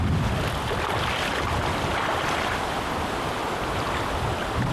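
Water of a shallow stream running, with irregular splashes from someone wading through it.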